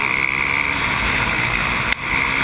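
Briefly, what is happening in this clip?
Racing quad (ATV) engine running hard, heard from on the machine, its pitch rising and falling as the rider works the throttle.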